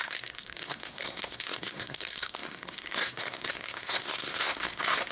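Hockey card pack wrapper crinkling and tearing as the pack is opened by hand, in a rapid run of crackles.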